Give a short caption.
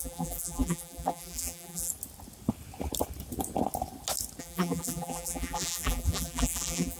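Wood campfire crackling faintly.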